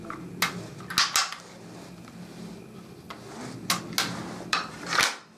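Wooden M41A Pulse Rifle rubber band gun being worked by hand: a string of sharp wooden clacks and clicks from its moving parts, about nine in small groups, the loudest near the end.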